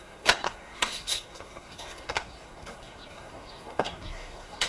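A long-handled hoe knocking and scraping on a hard dirt floor: several sharp knocks at uneven intervals.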